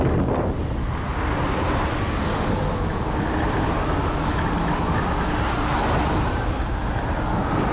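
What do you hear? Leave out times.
Steady city street traffic noise with wind rumble, heard from a scooter riding in traffic.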